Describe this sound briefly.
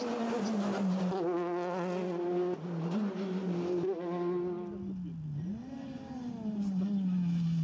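Rally cars driven flat out on a tarmac special stage, engines at high revs, the pitch climbing under acceleration and dropping at each gear change or lift for a corner. Several passes follow one another.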